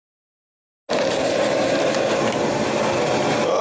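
Water running steadily into a home-made hot tank and churning up foam in the Purple Power degreaser solution, a rushing sound that starts abruptly about a second in.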